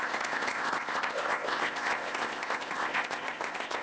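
A crowd of people in a room applauding: sustained clapping with a low murmur of voices.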